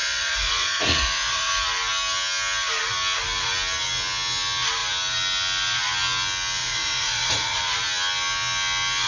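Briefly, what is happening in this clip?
Electric hair clippers running steadily while cutting a child's short hair, the buzz wavering slightly in pitch as the blades move through the hair.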